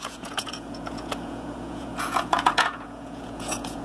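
Hard clear plastic blister packaging clicking and crackling as a die-cast Hot Wheels car is worked free of it. The clicks come in short clusters, the densest about two and a half seconds in.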